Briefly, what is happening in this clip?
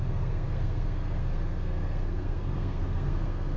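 Diesel engine of a Class A delivery truck and road noise heard inside the cab, a steady low drone while cruising at highway speed.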